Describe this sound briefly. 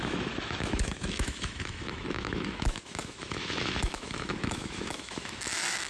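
Consumer fireworks going off all around in a dense run of bangs, pops and crackles.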